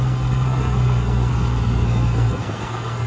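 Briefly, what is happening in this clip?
Diesel truck engines running as heavy trucks drive up a steel ramp into a ferry's vehicle deck.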